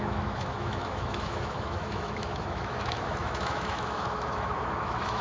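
Water lapping against the concrete edge of a tiled pool, heard close to the surface as a steady rushing wash with small scattered splashes.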